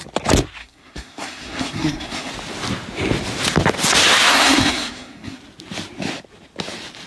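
Handling noise from a phone being moved against fabric: a sharp knock about half a second in, then soft scraping, two quick knocks just before the middle, and about a second of loud cloth rustling.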